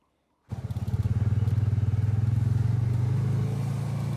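Utility vehicle's engine running steadily under way, heard from the driver's seat, with a fast even low pulsing. It cuts in abruptly a little under a second in and eases off slightly near the end.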